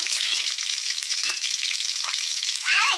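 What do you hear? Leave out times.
Cumin seeds and dried red chillies sizzling in hot oil in a large kadai, with a metal spatula stirring through them.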